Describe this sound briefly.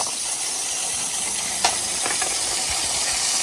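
Water rushing steadily down rain gutters, with colourful wooden balls knocking and clattering as they tumble along the wet gutters.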